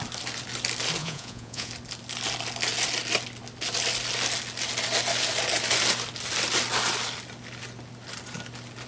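Clear plastic bag crinkling and rustling in the hands as a cook-set part is unwrapped from it, in irregular bursts that die down about seven and a half seconds in.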